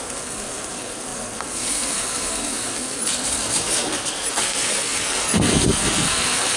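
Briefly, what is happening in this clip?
Pork belly chunks sizzling as they fry in their own rendering fat in a nonstick pan, with no oil added.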